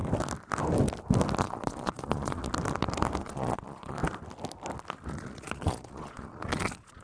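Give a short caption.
Bubble wrap crinkled and rubbed right up against a pair of microphones, crackling up close.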